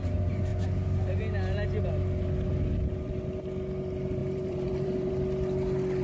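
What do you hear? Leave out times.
A boat's motor running steadily.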